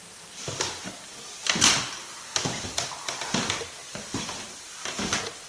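Footsteps on a bare hard floor in an empty room, about one step a second, each a short knock, often in close pairs.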